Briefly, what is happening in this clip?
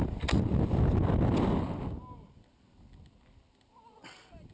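Wind buffeting the microphone of a body-worn action camera as a rope jumper swings on the rope.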